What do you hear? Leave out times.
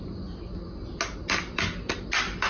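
Pliers clicking against the metal wire pin of a plastic mouse trap.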